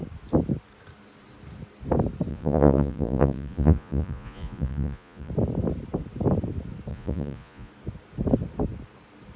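A grass broom brushing and scraping over a concrete floor in a series of irregular strokes, busiest in the middle of the stretch.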